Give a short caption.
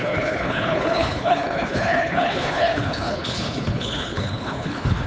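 Basketball bouncing on a hardwood gym court during play, with spectators talking throughout in a large gym.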